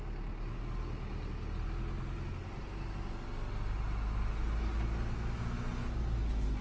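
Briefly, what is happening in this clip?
Mercedes-Benz truck's diesel engine running at low speed, heard from inside the cab as the truck pulls slowly across a wooden plank bridge.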